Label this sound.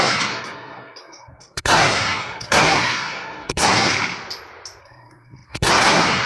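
pistol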